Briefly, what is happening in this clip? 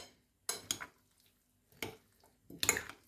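Two metal spoons clinking and scraping against a ceramic bowl as boiled eggplant cubes are tossed with sliced onion, herbs and marinade.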